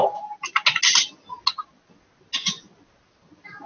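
A few keystrokes on a computer keyboard, typing a short word: a quick cluster of taps about a second in, then two more and a last pair near the three-quarter mark.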